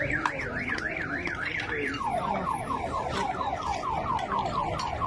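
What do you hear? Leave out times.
Car alarm sounding.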